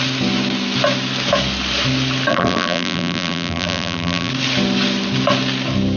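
Cauliflower florets sizzling in a nonstick frying pan as a wooden spatula stirs them, with a few sharp knocks of the spatula on the pan, the loudest a short cluster about two and a half seconds in. The sizzling fades out near the end.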